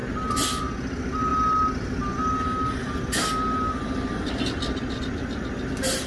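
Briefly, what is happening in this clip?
A diesel semi truck backing up to a loading dock.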